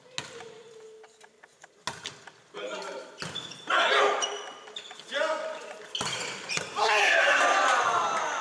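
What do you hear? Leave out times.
A volleyball bouncing and being struck on a sports-hall floor, with short sharp knocks throughout.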